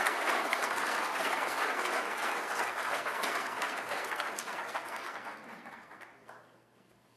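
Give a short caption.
Audience applauding.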